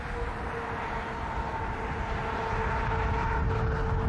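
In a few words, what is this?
wind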